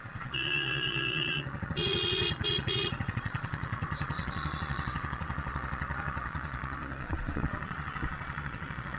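Motorcycle engine running steadily while riding slowly in heavy traffic, with vehicle horns honking over it: one long honk about half a second in, then another honk broken into three short toots a second later. A few dull thumps in the second half.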